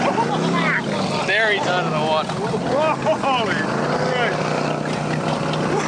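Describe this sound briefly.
Racing speedboat engine.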